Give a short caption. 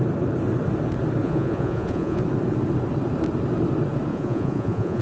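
Steady low rumble of a moving car heard from inside the cabin: road and engine noise.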